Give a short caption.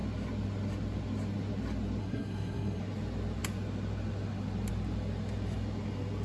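A steady low hum.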